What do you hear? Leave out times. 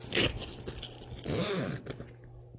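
Heavy fabric of a soft truck-bed topper being pulled and handled as its rear flap is opened: a string of sudden scraping, crinkling rasps of uneven length, over a faint steady low hum.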